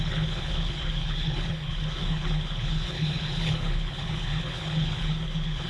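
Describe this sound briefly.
Vehicle engine running steadily at cruising speed, with an even drone and road noise that stay constant throughout.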